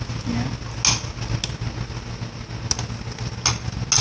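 Sharp clicks and taps from handling a grass trimmer's plastic spool head while nylon line is threaded through its holes: four clicks, the loudest about a second in and near the end. A low steady hum runs underneath.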